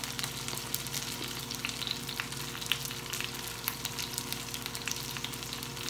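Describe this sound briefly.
Dakor na gota, gram-flour and fenugreek fritters, sizzling in hot oil in a frying pan, with many irregular crackles and pops over a steady hiss and a steady low hum underneath.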